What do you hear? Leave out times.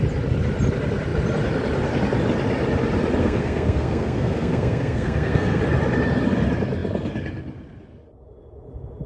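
Freight train of covered sliding-wall wagons rolling past on the rails, a dense steady wheel-on-rail rumble and rattle.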